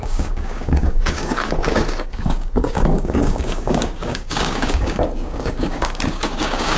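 Crumpled brown kraft packing paper rustling and crinkling as hands dig through it inside a cardboard box, with one louder thump about two and a half seconds in.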